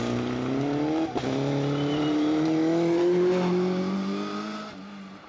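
Racing sidecar outfit's engine accelerating hard out of a bend, the pitch climbing, dropping at a gear change about a second in, then climbing again. It fades near the end as the outfit pulls away.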